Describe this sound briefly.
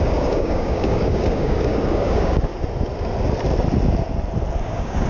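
Loud, steady wind buffeting the microphone at downhill speed, mixed with the rumble of skateboard wheels rolling on a rough concrete road.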